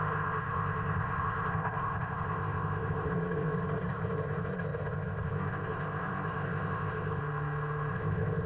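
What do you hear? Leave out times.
Motorcycle engine running at a steady cruise, heard from a camera mounted on the moving bike, its note drifting slightly up and down, with a steady hiss of wind and road noise.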